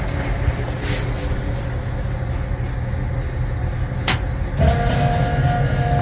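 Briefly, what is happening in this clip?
Engine of a Bombardier snowmobile running on a Holley Sniper EFI setup, a steady low rumble.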